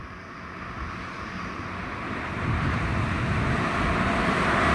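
A passenger train approaching along the line, its rushing engine and wheel noise growing steadily louder.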